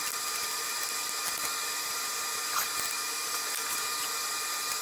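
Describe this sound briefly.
A few scattered light clicks and taps of small metal carburetor parts being handled and fitted together by hand.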